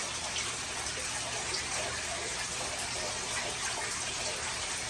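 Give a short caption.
Steady running-water noise of an aquarium's filtration, with a low steady hum underneath.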